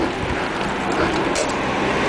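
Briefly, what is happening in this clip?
A car passing by on the street.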